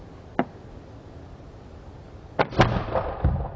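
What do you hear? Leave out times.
Plastic-pipe potato cannon: a few sharp knocks and clicks.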